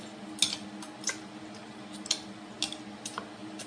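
Chopsticks clicking against bowls and each other while noodles are eaten: a handful of short, sharp, irregular clicks over a steady low hum.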